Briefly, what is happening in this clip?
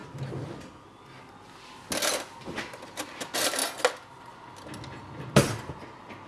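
A few sharp knocks and clatters over a low background.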